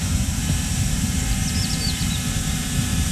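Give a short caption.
A steady low rumble dominates, with the faint steady hum of an SG108 quadcopter drone flying high overhead. A few short, high, falling chirps come and go.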